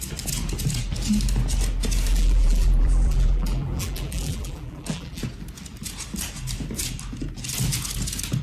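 Quick, light clicks and scratches of a five-week-old Pomeranian puppy's claws on a wooden floor as it scrambles at and gnaws a socked foot. A low rumble comes in about one and a half to three and a half seconds in.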